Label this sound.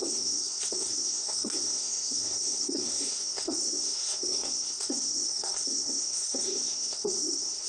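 stirring stick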